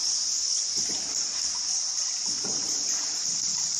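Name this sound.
paddle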